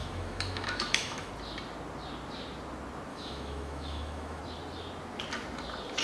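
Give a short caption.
Scattered metallic clicks and taps from a socket wrench on an extension tightening the bolts of an engine's aluminium upper oil pan, over a steady low hum.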